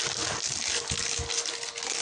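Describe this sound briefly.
Foil wrappers of Yu-Gi-Oh booster packs crinkling irregularly as the packs are handled in a stack.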